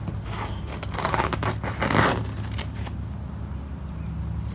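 Scissors snipping and rustling through a pillow's down-and-feather stuffing: a few crisp cuts in the first couple of seconds, then softer rustling.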